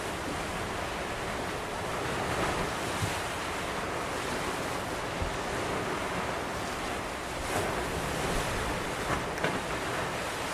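Rough sea waves surging and washing against a concrete sea wall and steps, with wind, and a few sharper splashes in the second half.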